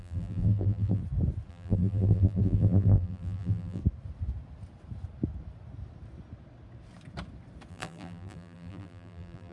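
Low wind and handling rumble on the microphone for the first few seconds, then quieter. Near the end come a few sharp metallic clicks from working the latch of an RV basement compartment door.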